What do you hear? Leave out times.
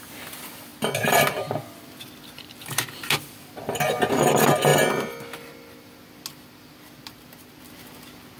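Scattered clicks, clinks and short rustles of hands handling a soldering iron, wires and a circuit board on a workbench.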